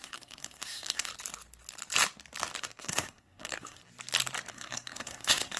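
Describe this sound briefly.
Foil trading-card sachet being torn open and crinkled by hand, an irregular run of crackling bursts.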